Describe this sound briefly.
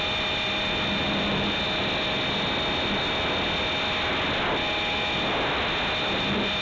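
Electric motor and main rotor of a Blade 400 RC helicopter, heard through its own onboard camera: a steady high whine of several tones over a loud rushing noise, running at constant speed throughout.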